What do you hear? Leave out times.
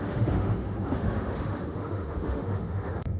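Electric mountain train running on its track, a steady low rumble of the carriage in motion.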